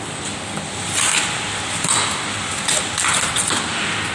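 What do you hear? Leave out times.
Butcher's boning knife cutting through a beef shoulder: irregular sharp clicks and short scrapes as the blade works against bone, over a faint steady low hum.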